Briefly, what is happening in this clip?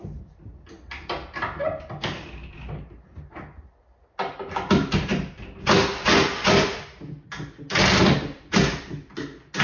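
Wall-cabinet door being swung and pushed shut while its hinges are adjusted: a string of knocks and clunks.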